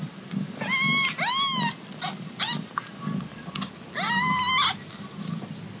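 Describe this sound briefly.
Newborn kittens mewing.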